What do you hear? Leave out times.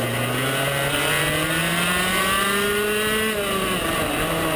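Onboard sound of a 125cc two-stroke TaG racing kart engine under hard acceleration.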